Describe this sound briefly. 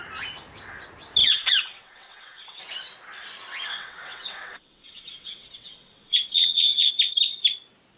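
Birds calling in short bouts of rapid, high chirps with gaps of silence between them.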